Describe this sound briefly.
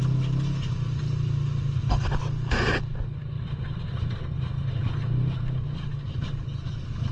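ATV engine running under way, rising in pitch with the throttle a few times, with rattles and knocks throughout from the machine bouncing along a rough trail.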